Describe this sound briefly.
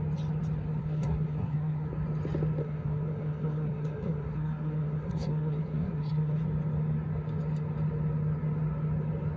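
A steady low hum, with a few faint clicks and taps as fingers handle the metal jackshaft bearing carrier plate on the snowmobile chaincase.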